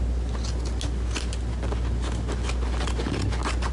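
Hand scissors snipping through striped fabric cut from old shorts: a run of short, crisp snips, the sharpest about a second in. A low steady hum runs underneath.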